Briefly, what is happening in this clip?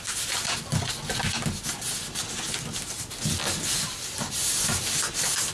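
Sheet of origami paper rustling and crinkling as it is folded and fingers press and rub the crease flat.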